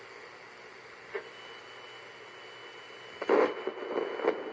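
Sanyo clock radio hissing with FM static as its tuning dial is turned between stations, with a thin steady whistle behind it. There is a faint click about a second in and a short, loud crackle about three and a half seconds in, then another click.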